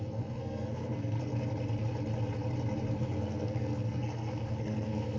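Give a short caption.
Cold start of a 1994 Mustang SVT Cobra's 5.0-litre V8 fitted with a Steeda 19 aftermarket camshaft.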